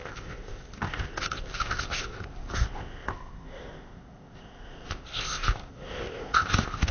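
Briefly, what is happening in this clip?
Footsteps on a rocky, gravelly mountain trail: irregular crunching and scraping of shoes on loose stones and rock.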